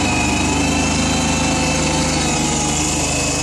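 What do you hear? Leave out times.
Small engine of a home-made wheel loader running steadily under load while it pushes snow, its pitch wavering slightly as it works.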